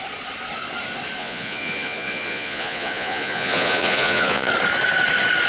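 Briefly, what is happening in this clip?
Battery-powered toy train running.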